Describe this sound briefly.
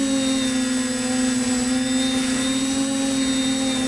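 TBS Discovery PRO quadcopter's motors and propellers humming steadily as it flies, heard close up from its onboard camera.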